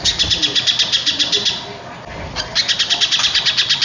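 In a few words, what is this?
spiderhunter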